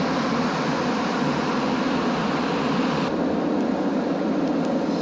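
Montreal Metro MR-73 rubber-tyred train running, a steady running noise heard from inside the car. About three seconds in the upper hiss drops away as the train slows into a station.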